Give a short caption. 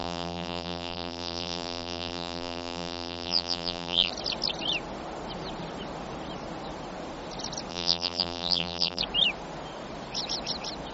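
Small birds chirping in several short bouts of quick, high notes, over a steady background hiss.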